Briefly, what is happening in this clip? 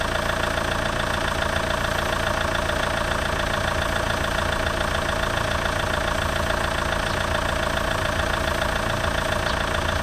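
An engine idling steadily with an even hum.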